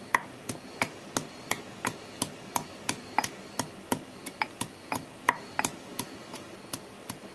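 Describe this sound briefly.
Stone pestle pounding garlic, chillies and coriander in a stone mortar.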